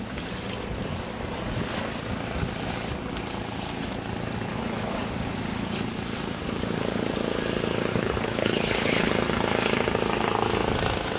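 Helicopter flying overhead, its steady rotor and engine sound growing louder from a little past halfway through.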